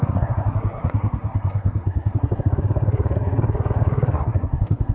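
Tiger 120 cc motorcycle engine running under way, with rapid firing pulses. The engine note holds steady and strong through the middle, then drops off about four and a half seconds in.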